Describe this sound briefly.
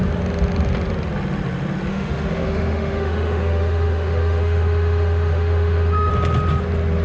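Case skid steer engine running steadily.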